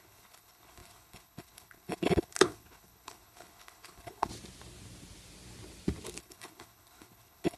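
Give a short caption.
Pages of an old paper book being turned and handled by hand: scattered paper rustling and crinkling, with a few sharp knocks.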